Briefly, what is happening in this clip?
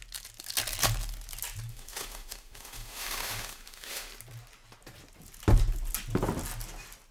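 Foil trading-card pack wrappers being torn open and crinkled in the hands, in irregular bursts.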